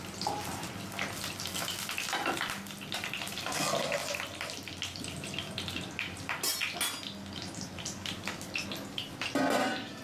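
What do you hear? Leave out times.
Battered jute-leaf fritters sizzling and crackling in hot oil in a non-stick wok. A spatula turning them in the pan adds scrapes and scattered taps.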